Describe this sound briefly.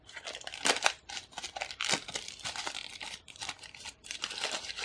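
Thin packaging wrap crinkling and tearing as it is pulled off a phone wall charger by hand, an irregular run of crackles and small clicks.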